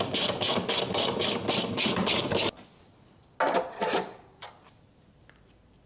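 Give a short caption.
Ratchet wrench clicking in quick runs as nuts are tightened on a car's exhaust fittings, with scattered metal clinks and handling noise.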